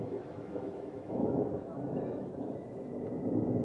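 Distant thunder from an approaching storm: a low rolling rumble that swells about one and a half seconds in.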